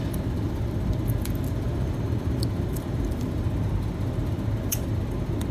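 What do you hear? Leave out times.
Small clicks and taps of hand tools and parts on a phone being put back together.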